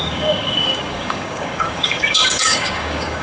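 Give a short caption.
Marinated chicken pieces being lifted by hand out of a wet marinade.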